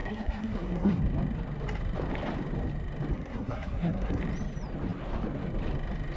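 Outboard motor running steadily at slow trolling speed, with wind and water noise around the boat. A gull gives a short, faint call about four and a half seconds in.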